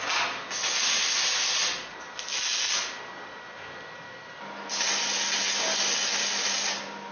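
MIG welder laying short welds on steel sheet and frame: three bursts of arc crackle, about a second, half a second and two seconds long, after a sharp metal tap at the start.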